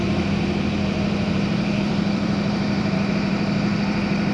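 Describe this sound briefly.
A boat engine running steadily, a constant low drone with a strong even hum.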